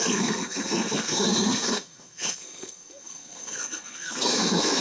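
Electric motor and geared drivetrain of an Axial Wraith RC rock crawler whining under stop-start throttle as the truck climbs onto rocks. It runs hard for about two seconds, drops off, and picks up again near the end.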